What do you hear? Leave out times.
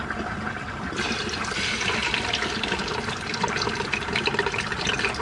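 Water pouring and splashing into a wok over whole scored tilapia.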